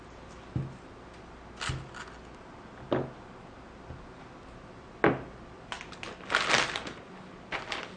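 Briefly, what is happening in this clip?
Knife slicing vegetables on a wooden cutting board.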